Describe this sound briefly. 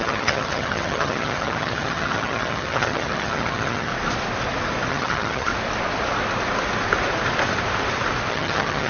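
Steady rain falling, an even hiss with occasional sharp ticks.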